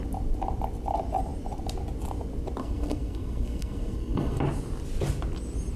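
Light scattered clicks and taps as the lid of a wired electrical control box is popped off and the servo and ESC wiring inside is handled, with a louder knock near the end.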